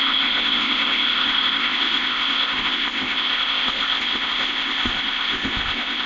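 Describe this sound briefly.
A wooden mash paddle stirring crushed malt and hot water in a stainless mash tun, over a steady machine hum with a constant high whine.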